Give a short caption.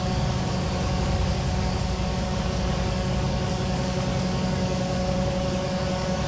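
Combine harvester running as it unloads shelled corn through its auger into a moving grain cart: a steady machine drone with a held whine and an even hiss.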